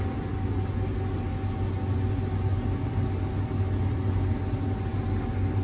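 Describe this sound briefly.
Combine harvester running steadily while cutting durum wheat, heard from inside the cab: a constant low drone with a steady hum.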